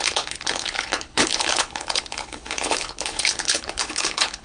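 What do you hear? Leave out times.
Crinkly blind-bag packaging, foil or plastic, rustling and crackling continuously as it is handled.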